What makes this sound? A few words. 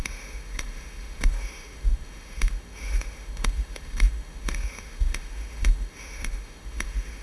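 footsteps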